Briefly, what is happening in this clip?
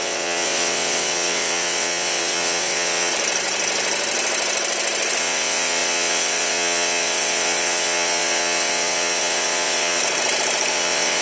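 Stuart triple expansion model steam engine running, a steady dense mechanical noise from its many moving parts, made louder by the workbench it stands on, which acts as a soundboard.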